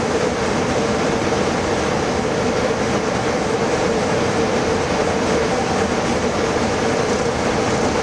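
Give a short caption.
Steady cabin noise on the flight deck of an Embraer E175 airliner on approach: an even rush of air with a constant drone, unchanging throughout.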